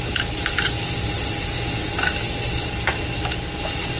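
Chicken strips sizzling in melted butter in a frying pan, a steady hiss with a few sharp clicks of handling scattered through it.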